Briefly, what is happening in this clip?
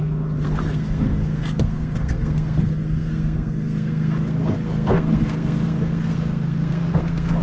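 Outboard boat engine idling steadily.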